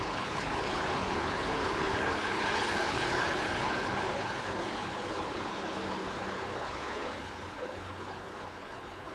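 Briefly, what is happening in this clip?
A vehicle passing outside.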